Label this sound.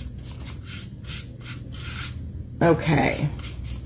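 paintbrush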